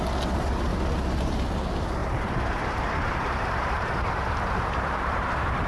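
Steady, fairly quiet outdoor background noise: a low rumble with a faint hiss that swells a little past the middle, with no distinct events.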